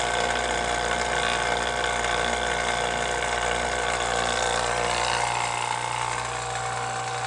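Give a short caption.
HVAC vacuum pump running steadily while it evacuates the refrigeration system: a continuous motor hum with a steady whine over it.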